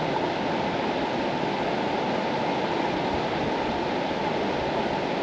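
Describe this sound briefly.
The Mastallone, an Alpine mountain river, flowing: a steady, even rush of water with no breaks or changes.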